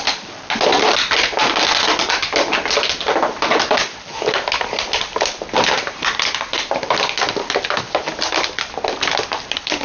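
A dog's claws and body scrabbling and scuffling on a hard floor as it rolls and plays: a dense run of rapid, irregular clicks and rustling scuffles with brief pauses.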